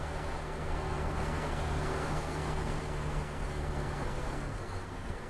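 Honda Click scooter's single-cylinder engine running at a steady cruise, with wind and road noise over the microphone; the engine note drops about four and a half seconds in.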